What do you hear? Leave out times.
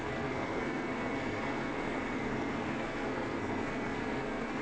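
John Deere 9410R tractor heard from inside its cab while driving: a steady, loud drone of engine and running gear with several held tones.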